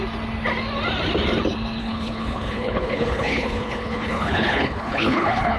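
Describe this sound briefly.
Vanquish VS4-10 Origin scale RC crawler working over rocks and roots: its electric motor and gears whine, rising and settling with the throttle. Sharp knocks and scrapes come from the tyres and chassis on the rock.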